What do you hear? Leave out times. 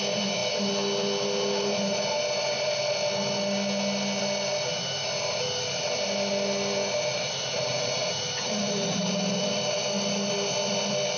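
CNC-converted G0704 (BF20-type) benchtop milling machine running an end mill through a block of Nylotron.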